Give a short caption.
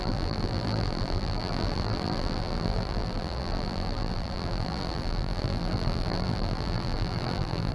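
Aeroprakt A22L2 ultralight's piston engine and propeller running steadily with airflow noise during the landing.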